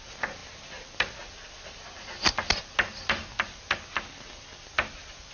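Chalk clicking and tapping on a blackboard while writing: about a dozen sharp, irregularly spaced clicks, the loudest two close together about two seconds in.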